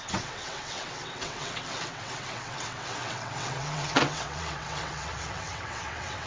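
Small paint roller rolling paint onto a travel trailer's interior wall, a faint sticky crackle, with two light knocks. A low steady hum comes in about halfway through.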